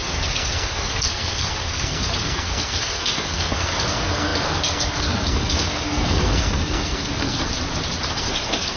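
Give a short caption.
Steady rain falling.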